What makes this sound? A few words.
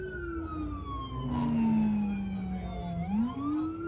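police siren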